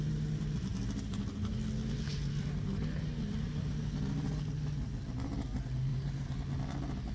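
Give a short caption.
Off-road race vehicle engines revving and easing off, their pitch rising and falling as they race around a dirt track.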